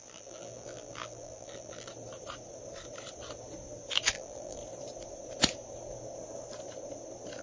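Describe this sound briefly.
Glossy slime being pressed and stretched by hand, giving runs of sharp clicks and pops of trapped air, with a few much louder snaps scattered through.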